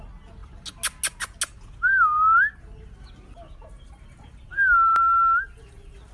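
Five quick sharp clicks in a row, then two whistled notes: the first short and wavering down and up, the second held steady on one pitch, with a single click during it.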